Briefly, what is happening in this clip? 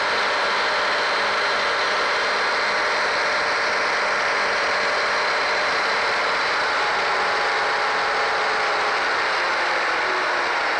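Cummins six-cylinder diesel engine of a Versatile 875 tractor, fed by its PT fuel pump, running steadily.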